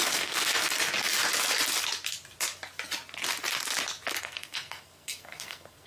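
Clear plastic bag crinkling as it is lifted and handled: dense crinkling for about two seconds, then scattered crackles that thin out.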